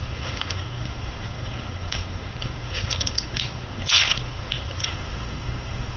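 Scattered small clicks and crackles from handling cardstock pieces and Zots adhesive glue dots, with the sharpest crackle a little over three and a half seconds in.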